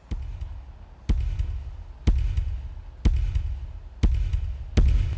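Film-score pulse: deep bass hits about once a second, each followed by a low rumbling tail, with the last hit coming sooner than the rest.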